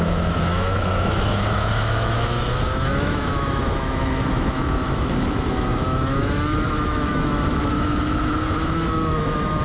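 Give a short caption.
Rotax Max Evo 125cc two-stroke kart engine heard onboard, running hard through a lap.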